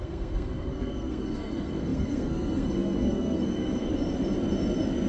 Sound effects > Vehicles
Outdoor recording of a tram at the Helsinki Päärautatieasema tram stop. Captured with a OnePlus 8 Pro using the built‑in microphone.
rail, tram, vehicle